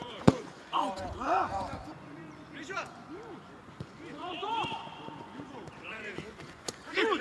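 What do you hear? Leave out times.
Footballs being kicked: a handful of sharp thuds spread through.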